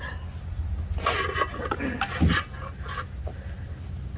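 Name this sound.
tire iron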